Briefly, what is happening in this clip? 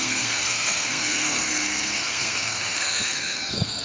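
Electric angle grinder with an abrasive disc grinding the teeth of a steel helical gear: a steady grinding hiss of disc on metal, with the motor's faint hum beneath.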